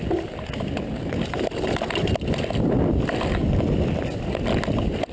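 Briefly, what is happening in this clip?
Mountain bike rolling over a rough trail: a continuous rumble with rapid rattling and knocking from the bike, and wind buffeting the microphone.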